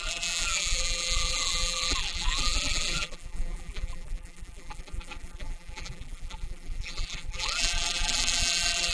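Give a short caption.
DeWalt cordless drill/driver driving screws into plastic bodywork: a couple of short blips.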